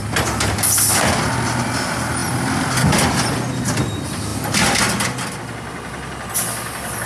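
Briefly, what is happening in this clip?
Autocar ACX natural-gas side-loader garbage truck collecting recycling carts: the engine runs steadily under the automated arm, with repeated bangs and clatter of plastic carts being lifted, dumped into the hopper and set back down. Hisses of air brakes sound as the truck stops and moves between carts.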